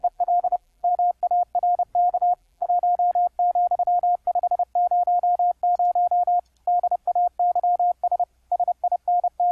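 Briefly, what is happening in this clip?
Morse code (CW) sidetone from the YPLog software keyboard, a single steady pitch keyed fast at 30 words per minute.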